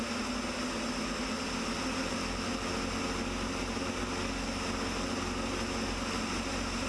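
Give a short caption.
Light propeller airplane's engine running steadily in flight, with rushing air noise over the on-board camera.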